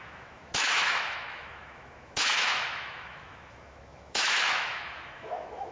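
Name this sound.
rifle shot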